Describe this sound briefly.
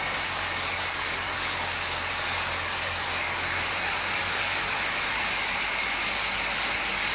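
Vertical band sawmill running steadily, its blade sawing lengthwise through a log on the carriage. The loud, even noise shifts in tone a few times along the way.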